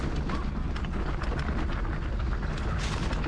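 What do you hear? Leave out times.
Mountain bike riding down a rough trail: a steady, loud rumble of wind buffeting the microphone and tyres rattling over the ground, with a few brief hissing bursts.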